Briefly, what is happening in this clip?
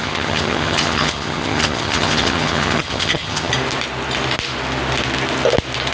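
Pork, eggplant and sausages sizzling steadily on the grill plate of an Imarflex 8-in-1 electric griller, with a handful of sharp clicks from utensils tapping the grill.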